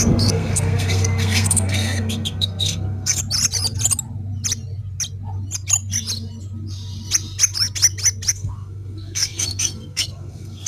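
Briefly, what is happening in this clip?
Caged crimson sunbird (sepah raja) calling vigorously: runs of short, sharp, high-pitched chirps repeated through the whole stretch, over a low background rumble.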